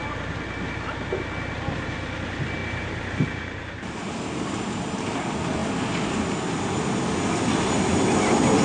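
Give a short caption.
Jungfraubahn electric rack-railway trains running past.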